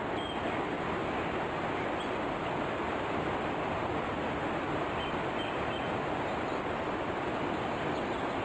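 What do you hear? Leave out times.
Flood-swollen mountain stream rushing over rocks: a loud, steady rush of water, running high after flooding. A few faint high chirps come through now and then.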